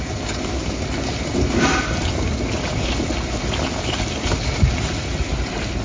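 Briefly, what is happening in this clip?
Water at a rolling boil, bubbling steadily in a stainless steel pot.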